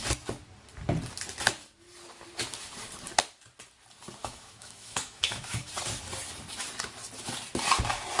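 Cardboard shipping box being handled and opened: irregular knocks, scrapes and rustling as the box is tipped, its flaps worked open and the boxed audio interface slid out. A short lull comes about three seconds in, and there is a busier cluster of handling noise near the end.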